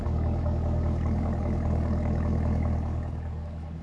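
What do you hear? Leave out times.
Supercharged 6.2-litre LT4 V8 of a 2019 Chevrolet Camaro ZL1 idling steadily through its dual exhaust with a deep, even rumble, heard at the tailpipes.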